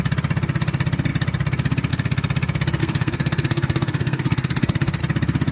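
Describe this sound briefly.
Engine of a motorized outrigger boat (bangka) running steadily at cruising speed with a fast, even chugging beat, over a hiss of wind and water.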